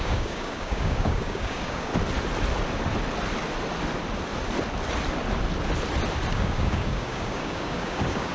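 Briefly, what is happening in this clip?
Rushing whitewater of a glacial river's rapids heard from a canoe running them.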